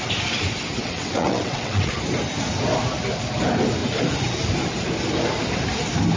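Automatic cartoning and packing line machinery running, with a steady mechanical clatter and a short hiss repeating about every second and a half in time with the machine's cycle.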